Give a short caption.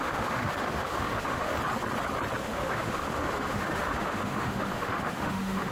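Intercity bus engine running at speed with steady road and wind noise, heard from the following bus.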